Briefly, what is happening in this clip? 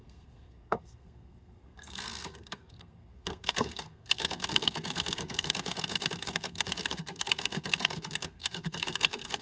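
Typing on a 1949 Adler Favorit 2 thrust-action manual typewriter: fast runs of sharp keystrokes.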